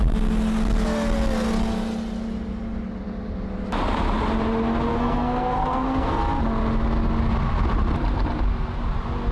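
Lamborghini Huracán's V10 engine heard from inside the cabin at highway speed, over steady road noise. The sound changes abruptly about three and a half seconds in, and from there the engine note climbs in pitch as the car accelerates.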